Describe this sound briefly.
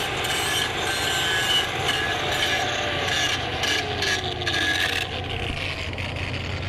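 Angle grinder working over the first aluminium weld pass between passes, with a harsh rasping scrape against the metal.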